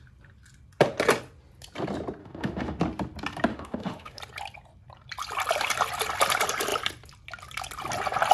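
Water splashing and sloshing in a plastic tub as a hand dips die-cast toy cars in and moves them about. There is a sharp splash about half a second in, and denser sloshing through the second half.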